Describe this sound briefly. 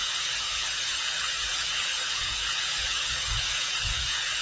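Steady faint hiss of room tone and microphone noise, with a few soft low thumps.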